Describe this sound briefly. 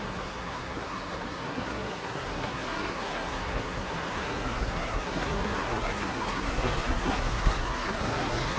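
Sea surf.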